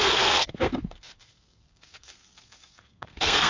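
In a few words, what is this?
electric drill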